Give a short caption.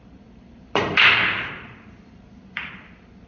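Pool break shot at a ten-ball rack.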